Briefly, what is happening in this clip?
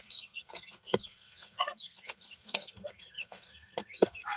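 Young francolin (teetar) chicks calling with many short, high chirps, over sharp clicks and rustling from pecking and scratching in gravel.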